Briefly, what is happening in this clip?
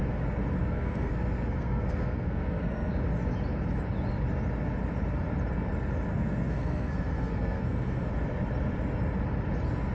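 Steady harbour ambience: a continuous low rumble with a faint constant machinery hum running through it, and no single sound standing out.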